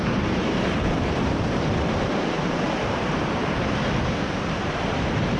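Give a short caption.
Ocean surf breaking and washing up a sand beach, with wind buffeting the microphone.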